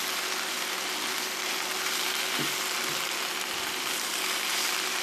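Shredded sweetheart cabbage and spinach sizzling steadily in an oiled frying pan over high heat as they are tossed, the water in the greens hissing off as steam.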